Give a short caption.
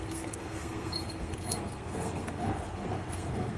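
Small metal bells on pug puppies' collars jingling faintly in scattered little ticks as the puppies move, over a steady low background rumble.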